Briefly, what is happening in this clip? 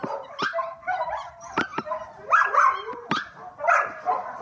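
A litter of Samoyed puppies yipping, whining and barking, many short high-pitched calls overlapping one another, with a few brief lulls.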